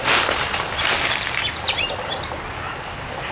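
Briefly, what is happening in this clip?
Small birds chirping in quick trains of short high notes, coming in several bursts.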